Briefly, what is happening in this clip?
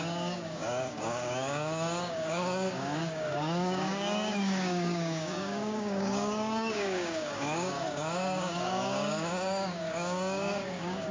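Several RC model race cars' small two-stroke engines running together, each one's pitch repeatedly rising and falling as the cars accelerate and slow around the track.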